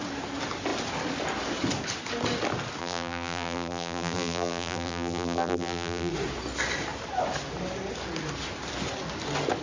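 Scattered light clicks and knocks from someone handling things at a lectern, with faint murmured voices in the room.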